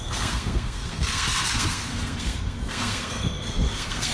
Soundscapes > Urban
Bells at Golden Buddha Temple, Bangkok, Thailand (Feb 22, 2019)
Ambient recording of bells at the Golden Buddha Temple in Bangkok. Resonant tones and subtle surrounding temple ambiance.
ambient, Bangkok, bells, Buddha, Golden, metallic, object, ringing, spiritual, temple, Thailand